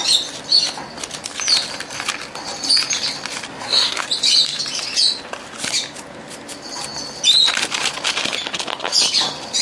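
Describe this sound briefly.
Peach-faced lovebird chirping in short, high calls over and over while it bites and tears a sheet of paper with its beak, the paper crackling and rustling between the calls.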